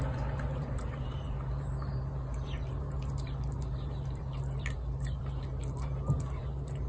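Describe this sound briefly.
A tabby cat eating wet food from a plate: soft chewing and smacking with many small scattered clicks, over a steady low hum.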